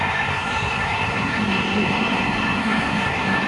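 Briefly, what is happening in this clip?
Diesel engine of a 2006 Oshkosh F-2146 bucket truck running steadily while the Terex aerial boom is raised and extended, with steady high-pitched whines over the engine.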